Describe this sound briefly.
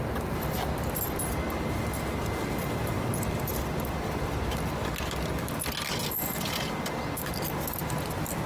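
Coins jingling and clinking as they are handled and fed into a drinks vending machine, in scattered short bursts of metallic clicks, over a low steady background hum.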